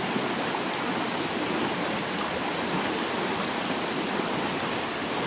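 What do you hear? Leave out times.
River water flowing in a steady, even rush.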